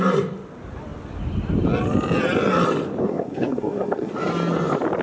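Lioness roaring in a series of calls: one at the start, a longer one about one and a half seconds in, and another near the end.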